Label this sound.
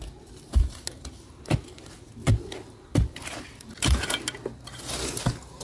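chopping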